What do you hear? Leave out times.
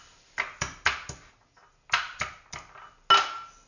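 Wooden pestle pounding garlic cloves in a ceramic bowl: about nine sharp knocks in uneven groups, the last and loudest with a short ringing tail from the bowl.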